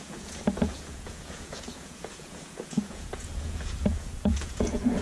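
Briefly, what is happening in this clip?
Footsteps on bare wooden stairs and floorboards: irregular thuds, about a dozen of them.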